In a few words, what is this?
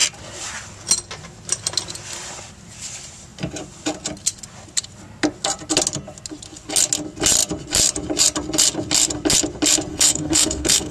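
ratchet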